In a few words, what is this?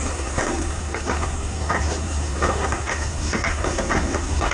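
oil filter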